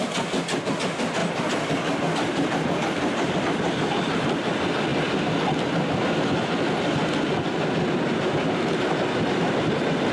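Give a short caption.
Steam locomotive, a Prussian P8, passing close by with a train of vintage coaches.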